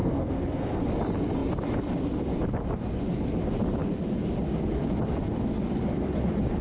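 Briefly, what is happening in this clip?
Chennai MRTS electric suburban train running along the track.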